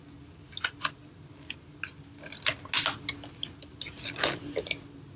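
Folded paper collector's guide being pulled out and unfolded: scattered crinkles and crackles of paper, loudest about three seconds in, with another flurry near four and a half seconds.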